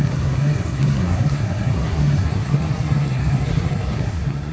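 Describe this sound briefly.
Road traffic.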